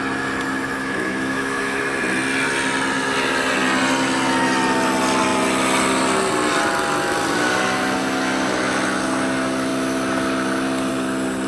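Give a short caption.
Zero warbird's piston engine and propeller droning in flight.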